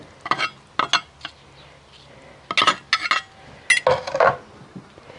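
A spoon tapping and scraping against a clay plate and a glass blender jar while cooked tomatoes, onion and garlic are pushed into the blender: an uneven string of short clinks and knocks, the loudest a little past three and a half seconds in.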